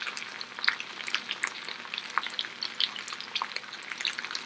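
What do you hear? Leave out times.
Potato galettes frying in oil in two skillets, a steady sizzle with frequent small crackles and pops.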